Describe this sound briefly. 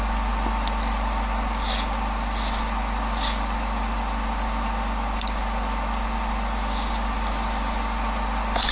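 Steady low electrical hum from the recording chain, with a few faint clicks and brief soft rustles scattered through it.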